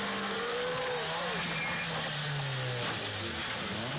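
Rally car engine running as the car slides off a wet tarmac stage into the roadside verge; the engine note falls about three seconds in.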